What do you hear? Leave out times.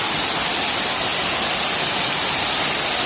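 Waterfall pouring into a rocky pool: a steady, even rush of water.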